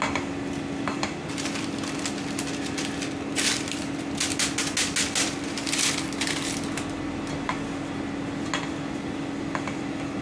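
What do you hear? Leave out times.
Spatula scraping and tapping against a stainless steel mixing bowl while flour is folded into whipped egg batter: scattered sharp clicks.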